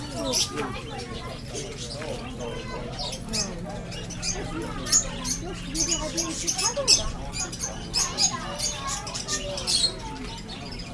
Via Federigi 55047 Querceta (LU) - Italy - A walk at the fair. Fiera di S.Giuseppe, Querceta. Birds sellers.
A walk through the fair. The birds sellers. A north african woman on the phone.
19 March 2018, 11:30